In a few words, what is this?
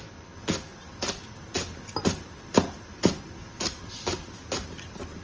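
knife chopping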